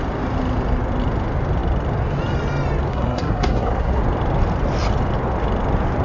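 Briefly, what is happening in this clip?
Steady wind rush and rolling noise on the microphone of a camera riding along on a moving bicycle, with a few faint ticks.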